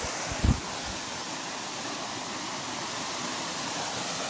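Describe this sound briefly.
Waterfall pouring steadily into a pool: an even, unbroken rush of water.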